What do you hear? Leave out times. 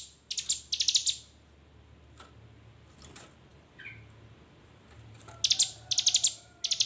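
Ciblek gunung calling in loud, fast rattling bursts of high notes, some phrases ending in quick rising whistles. The bursts come in groups of two to four with short pauses between them. This is a lure call, used to prompt a reluctant ciblek gunung to sing.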